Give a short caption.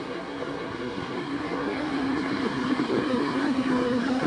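A freight train passes: a PKP Cargo ET22 electric locomotive hauling container flat wagons.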